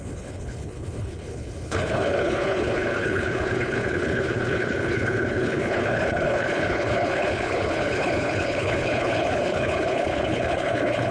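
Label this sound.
milling machine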